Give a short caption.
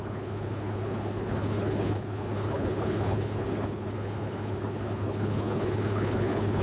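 Wooden river tour boat's engine running steadily at cruising speed, a noisy, even drone with a hiss of wind and water over it.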